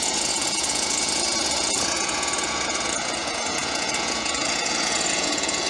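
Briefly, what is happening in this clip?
Petrol backpack leaf blower running with a steady rush of air.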